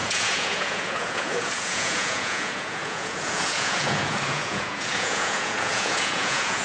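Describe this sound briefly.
Ice hockey game in a rink: shouting voices over a steady din, with scattered knocks of sticks, puck and skates on the ice and boards.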